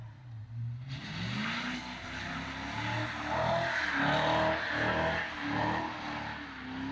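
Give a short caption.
V8 engine of a drifting car revving up and falling back again and again, with tyres squealing and skidding.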